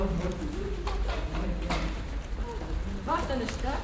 monheim, zentrum, jugendliche
jugendliche am frühen nachmitag im stadtzentrum
project: : resonanzen - neanderland - social ambiences/ listen to the people - in & outdoor nearfield recordings